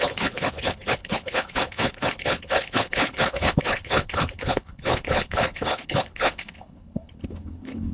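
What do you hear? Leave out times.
Carrot being grated on a stainless-steel hand grater.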